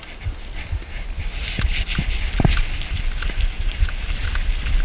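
Mountain bike rolling down a rough dirt forest trail, heard from a camera riding on the rider: tyre noise on dirt with knocks and rattles as it runs over bumps and roots. The noise builds from about one and a half seconds in, with a sharp knock near the middle.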